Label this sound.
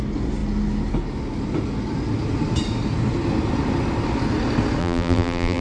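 train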